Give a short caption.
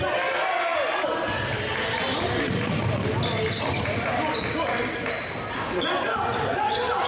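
Live basketball game sound in a gymnasium: a basketball bouncing on the hardwood floor amid crowd voices and shouting, with the echo of a large hall.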